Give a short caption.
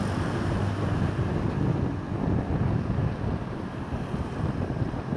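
Road traffic and wind noise on a bicycle-mounted camera's microphone.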